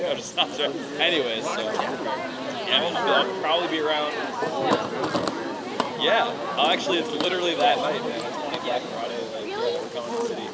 New Paltz, NY, USA - Old Main Quad
The Old Main Quad at SUNY New Paltz is a place where many students and the public will relax and enjoy the outdoors. This recording was taken during a student run organization function called, "Fall Fest". The recording was taken using a Snowball condenser microphone with a sock over top to cut the wind. It was edited using Garage Band on a MacBook Pro.
October 2016